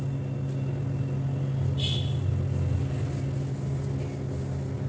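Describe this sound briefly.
Wooden rolling pin rolling out paratha dough on a stone rolling board over a steady mechanical hum.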